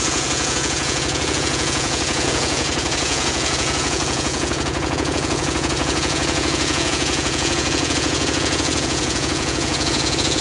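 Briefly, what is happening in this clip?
Homemade engine-driven circular saw running steadily while its blade rips lengthwise through a log of very hard wood.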